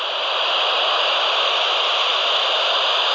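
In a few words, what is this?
radio static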